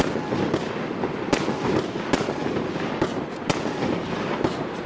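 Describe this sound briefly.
Gemstone Fireworks Bull Fighter 36-shot barrage cake firing.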